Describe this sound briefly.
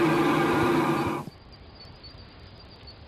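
Male great Indian bustard giving its deep booming courtship display call.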